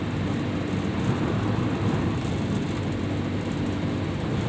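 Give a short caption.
Steady engine drone and tyre and road noise inside a van's cab cruising at highway speed.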